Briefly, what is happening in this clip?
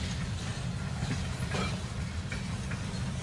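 Freight train boxcars rolling past, their wheels clicking and clanking over rail joints at irregular intervals under a steady low rumble, with wind on the microphone.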